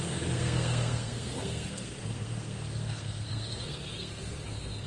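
Outdoor background: a low steady rumble, a little louder in the first second, with a few faint bird chirps about three seconds in.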